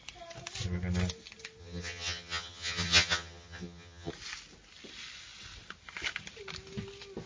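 Paper seed packet being handled and opened: dry crinkling and tearing crackles, the loudest about two and a half seconds in.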